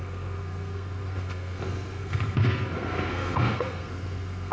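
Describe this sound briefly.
Leather phone wallet cases being handled on a wooden table.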